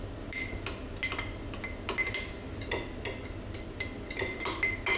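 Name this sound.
spoon stirring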